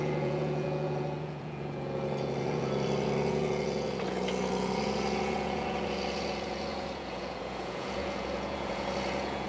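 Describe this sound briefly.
Diesel engine of a Challenger MT765B rubber-tracked tractor running steadily under ploughing load as it pulls an eight-furrow plough through the soil. The engine note shifts in pitch several times.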